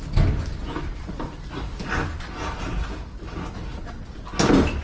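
Clanking and rattling of metal parts as the outboard motor on the boat's stern is worked on, with a heavy knock about half a second in and a louder one near the end.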